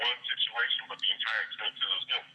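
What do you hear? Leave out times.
Speech only: a man talking over a telephone line, his voice thin with the high end cut off.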